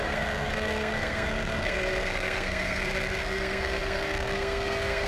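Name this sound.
race car engine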